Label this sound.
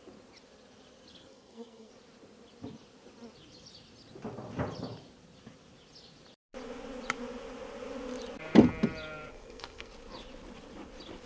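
honeybees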